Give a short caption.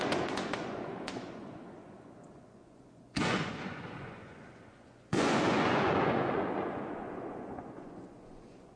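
Canister firework shells fired one after another from a mortar tube: a sharp launch thump.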